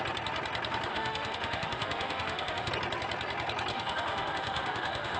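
VST Shakti 130 DI power tiller's single-cylinder diesel engine running steadily, with a rapid even beat, driving the freshly fitted rotary tiller blades spinning freely in the air through the exposed chain drive.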